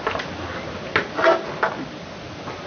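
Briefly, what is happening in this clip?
Pneumatic nail gun firing into oak boards: four loud sharp shots, each with a short trailing hiss, spread among many lighter clicks and knocks from handling the tool and boards.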